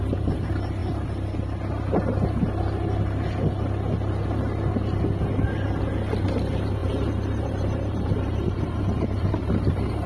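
Steady low engine hum and road rumble of a slowly moving vehicle, with wind buffeting the microphone and a few faint knocks.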